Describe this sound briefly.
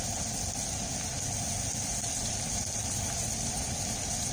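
Sliced kebab meat sizzling as it fries in a stainless steel pan, over a steady low rumble.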